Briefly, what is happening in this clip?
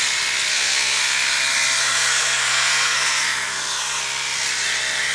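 A small motor or engine running steadily.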